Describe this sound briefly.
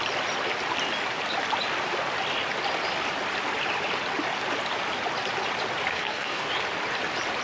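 A shallow creek babbling steadily over rocks and pebbles, a continuous rush of water with small splashes and trickles mixed in.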